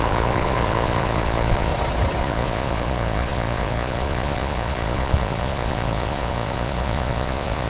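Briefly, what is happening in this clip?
Scania R450 tractor unit's 13-litre straight-six diesel idling steadily.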